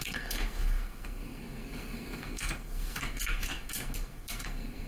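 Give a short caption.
Computer keyboard keys and mouse buttons clicking in irregular short runs, over a steady low hum.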